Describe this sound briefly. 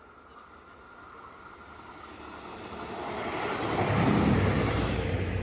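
Regional multiple-unit train passing close by.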